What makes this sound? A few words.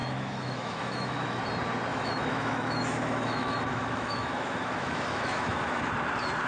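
semi truck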